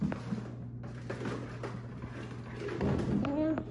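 Light knocks and rustling from handling inside a cabinet, over a steady low hum, with a short voice sound about three seconds in.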